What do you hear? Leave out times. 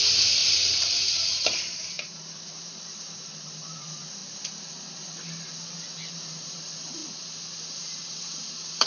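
Butter melting and sizzling in a steel cooking pot on a stove: a steady frying hiss over a low hum.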